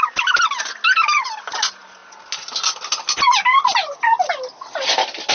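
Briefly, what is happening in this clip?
Bottles and kitchenware clinking and knocking as they are handled and set down on a counter.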